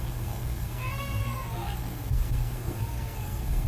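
A short animal call, one pitched cry that rises and falls about a second in, with fainter calls around it, over a low steady hum. Two low thumps follow, about halfway through and near the end.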